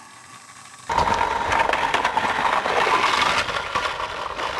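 Battery-powered Thomas & Friends TrackMaster toy engines running on plastic track: a steady motor whir with wheels rattling over the track joints. It starts suddenly about half a second in.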